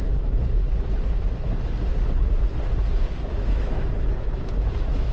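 Strong storm wind buffeting the microphone: a steady, loud low rumble with a fainter hiss above it.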